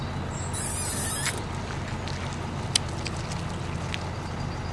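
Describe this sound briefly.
Small electric motor of a miniature toy concrete mixer truck running steadily, turning the drum as it discharges wet concrete down its chute. A few sharp clicks and short high chirps sound over the hum.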